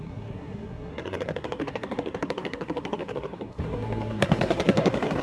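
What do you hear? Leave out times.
Battlefield gunfire and explosions.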